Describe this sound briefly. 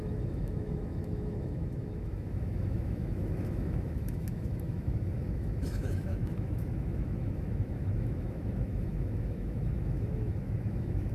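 Steady low rumble of a twin-engine jet airliner's turbofans and airflow heard inside the passenger cabin during the approach to land. A few faint brief clicks come through it.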